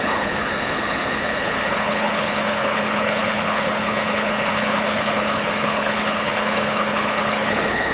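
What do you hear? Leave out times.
Fire engine's diesel engine running steadily at the scene to drive its water pump.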